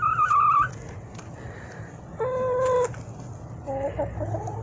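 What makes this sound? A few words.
chicken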